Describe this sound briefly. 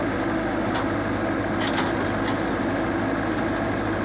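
Komatsu crawler excavator's diesel engine running steadily, with repeated knocks and clanks as the bucket works the soil.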